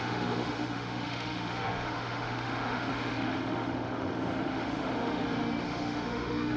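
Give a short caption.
AgustaWestland A129 Mangusta attack helicopter flying overhead.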